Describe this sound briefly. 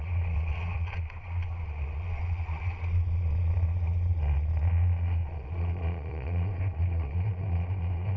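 Small boat's motor running steadily under way.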